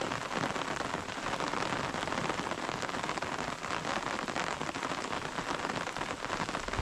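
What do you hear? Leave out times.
Steady rain falling, with many small drop hits close to the microphone.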